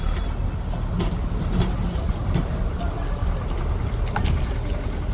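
Wind buffeting the camera microphone outdoors: an uneven low rumble, with a few faint clicks.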